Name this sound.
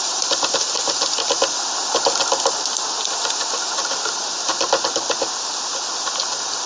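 bird feeding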